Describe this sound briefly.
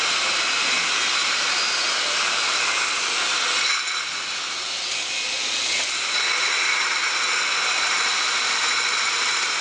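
Steady hissing noise of running factory machinery.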